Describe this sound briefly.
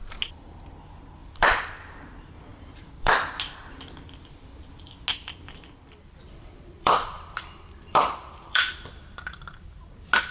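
Plastic film canisters loaded with runny paint and half an Alka-Seltzer tablet popping one after another as gas pressure from the fizzing tablet blows their caps: about fifteen sharp pops at irregular intervals, some with a short splattering tail.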